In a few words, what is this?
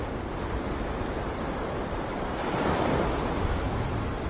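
ocean waves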